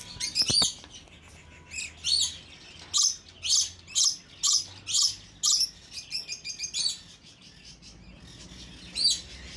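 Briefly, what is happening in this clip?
Many caged budgerigars chirping without pause.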